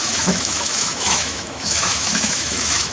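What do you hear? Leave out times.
Soft, sticky yeast dough squelching and squishing irregularly as it is squeezed and kneaded by hand in a stainless steel bowl, working in raisins and currants.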